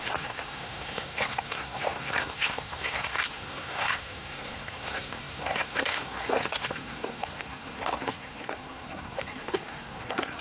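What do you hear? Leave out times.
Canal water lapping and trickling in small irregular splashes against the quay and moored boats, over a low steady hum.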